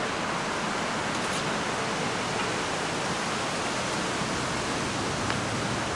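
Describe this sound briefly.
Steady rushing of wind on the microphone.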